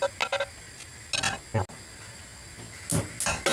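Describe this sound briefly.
Cookware knocking and scraping: a few scattered knocks as a frying pan is emptied of diced spam and carrots into a plastic tub.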